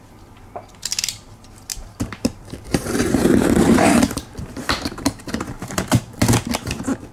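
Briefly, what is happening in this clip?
A cardboard case of Hot Wheels cars being opened by hand: tearing, crinkling and scraping of tape and cardboard.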